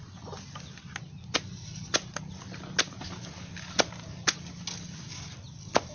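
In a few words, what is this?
knife chopping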